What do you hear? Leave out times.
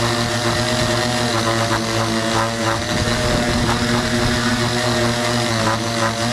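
Tricopter's motors and propellers buzzing in flight, a steady droning hum.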